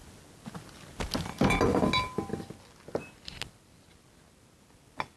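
Handling noise as things are moved about: a cluster of light clicks and clinks about one and a half seconds in, then a few separate knocks.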